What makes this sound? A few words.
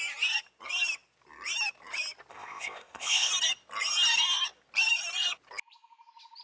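pig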